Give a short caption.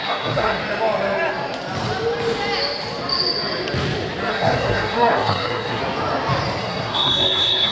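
A basketball being dribbled and bounced on a gym court, with indistinct talking and calling from the crowd echoing in the large hall. Several brief high-pitched squeaks come through.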